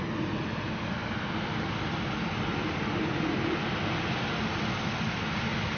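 Claas Lexion 560 combine harvester running steadily under load while threshing soybeans: engine and threshing machinery in an even, continuous hum.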